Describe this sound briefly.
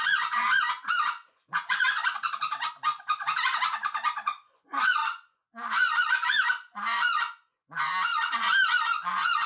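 Redbone goose call.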